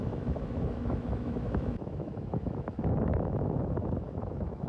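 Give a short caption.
Wind rushing over the microphone on a moving motorbike, with the engine running steadily underneath.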